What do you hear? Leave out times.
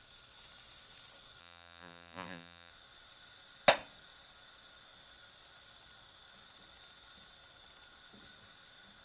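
Eggs sizzling in a frying pan over a lit gas burner: a steady hiss.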